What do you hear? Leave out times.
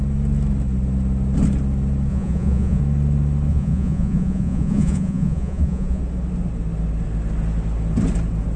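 Car engine and road rumble heard from inside the cabin while driving.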